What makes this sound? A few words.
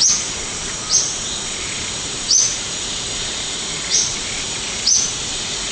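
bird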